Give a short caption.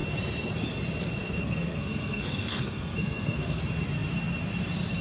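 Steady, high-pitched insect drone holding unbroken, like a shrill ringing whine, over a low background rumble, with a couple of faint clicks.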